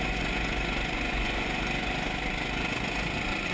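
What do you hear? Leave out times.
Kart engine heard from the driver's seat, running at speed, its note rising and falling as the driver accelerates and lifts through the corners.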